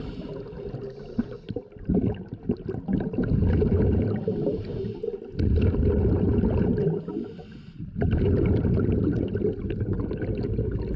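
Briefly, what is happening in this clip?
Scuba regulator breathing heard underwater.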